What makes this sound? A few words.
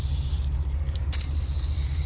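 aerosol spray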